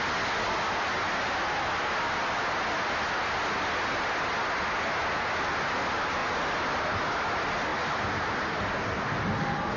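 A steady, even rushing noise at a constant level, easing off near the end.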